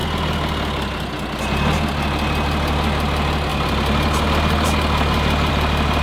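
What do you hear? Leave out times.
Heavy off-road trial truck's engine running and revving under load.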